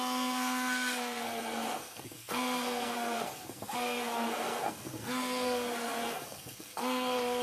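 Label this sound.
hand blender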